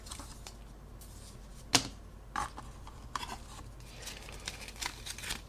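Hands handling cardboard packaging and cards: one sharp click about two seconds in, then scattered light taps and ticks of card and cardboard, more frequent near the end.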